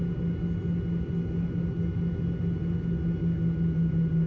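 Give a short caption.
Inside the cabin of a Boeing 737-800 taxiing after landing, its CFM56-7B jet engines at taxi idle.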